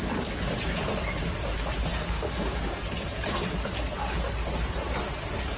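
A crowd of mice scrabbling over glass and wire mesh: scattered small scratches and taps over a steady low hum.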